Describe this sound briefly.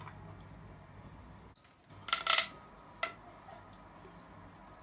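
A few small clinks of glassware.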